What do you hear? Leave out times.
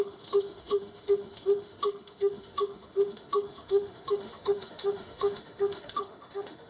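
Old single-cylinder desi diesel engine of the Ruston Hornsby type running steadily under load while it drives a chakki flour mill.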